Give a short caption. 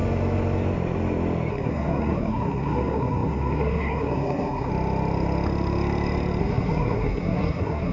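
Go-kart engine running at speed on the track, its pitch rising and falling with the throttle.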